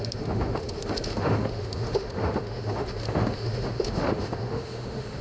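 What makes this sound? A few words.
wind noise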